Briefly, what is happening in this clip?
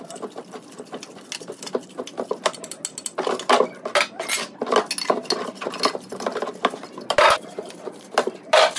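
Irregular clinks, taps and scrapes of metal parts and hand tools being handled during work on an old diesel engine.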